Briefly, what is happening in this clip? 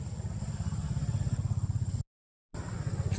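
Low rumble of a small engine running.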